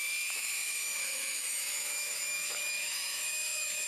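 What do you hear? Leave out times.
Electric radio-controlled Walkera 4F200LM scale helicopter in flight, its motor and rotors giving a steady high whine.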